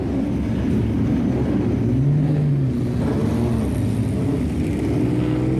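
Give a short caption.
Several vintage race car engines running at low speed as the cars roll out one after another, revved now and then so the pitch keeps rising and falling, with a few short sharp blips among them.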